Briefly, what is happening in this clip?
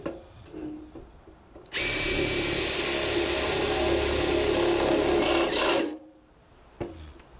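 Makita 40-volt cordless drill with a step bit cutting a hole in a sheet-steel wiring trough.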